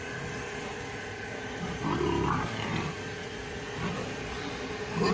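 Pigs grunting and squealing, in three louder bursts at the start, midway and near the end, over a steady mechanical hum.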